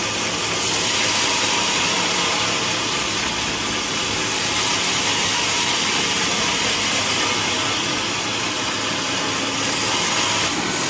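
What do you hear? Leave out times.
Large sawmill band saw cutting lengthwise through a trembesi (rain tree) hardwood log.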